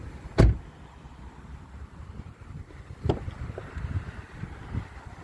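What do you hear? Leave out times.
2015 Dodge Charger's doors.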